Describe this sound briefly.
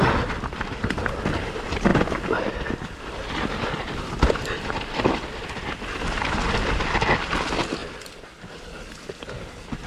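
Santa Cruz Bronson full-suspension mountain bike riding a dirt trail: tyres rumbling over the ground, the bike rattling and knocking over bumps, with wind buffeting the microphone.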